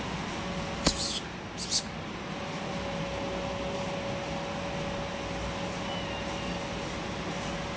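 Steady mechanical hum with a faint whine, and two short, loud hissy bursts about one and two seconds in.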